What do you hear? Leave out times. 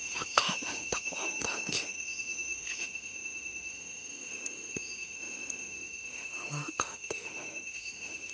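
Night insects trilling steadily at two high pitches.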